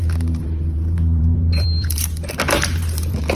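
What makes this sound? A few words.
keys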